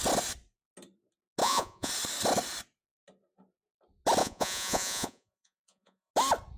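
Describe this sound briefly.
Ratchet wrench clicking as nuts are tightened down on engine studs.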